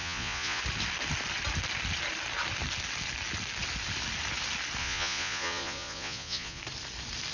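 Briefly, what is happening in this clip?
Raw bacon strips sizzling on the hot steel top of a Camp Chef Gridiron flat-top griddle.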